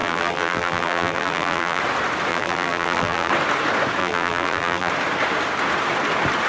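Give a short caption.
Steady rain falling on the hut's corrugated metal roof, a continuous even patter.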